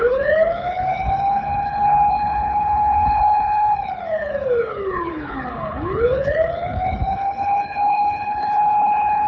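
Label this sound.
siren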